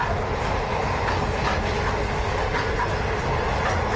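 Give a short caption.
A train running on the rails: a steady rumble with repeated clicks from the wheels.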